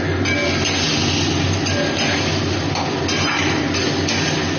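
Metal spatula scraping and clinking against a steel wok, stirring tomatoes, coriander and green chillies frying gently in oil over a low gas flame, with a soft sizzle. The tomatoes are being cooked down until they soften and melt.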